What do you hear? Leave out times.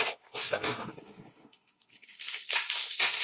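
Hockey card pack wrappers being torn open and crinkled by hand, in a string of short crackling rips.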